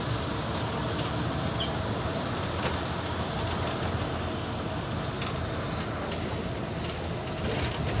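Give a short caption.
Steady engine and road noise inside a BRTC bus cabin as it drives along a highway, with vehicle horns tooting now and then.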